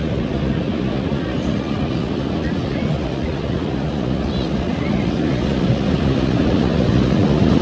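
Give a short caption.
Ocean surf breaking on a sandy beach.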